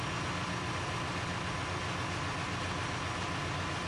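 Ship's engine-room machinery running steadily: a loud, even low drone with a faint steady whine above it.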